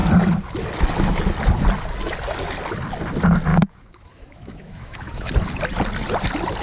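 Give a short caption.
Small lake waves lapping and slapping against a GoPro held at the water's surface, with wind on the microphone.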